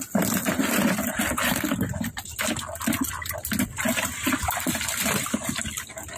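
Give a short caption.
Shallow water splashing and sloshing irregularly as a person wades through it and drags a hand landing net to scoop fish.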